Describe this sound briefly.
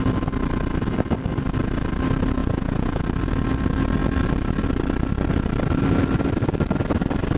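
Honda CB600F Hornet inline-four engine running steadily at highway cruising speed.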